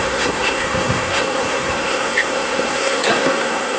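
Honey bees buzzing steadily around an open hive, with one brief knock about three seconds in.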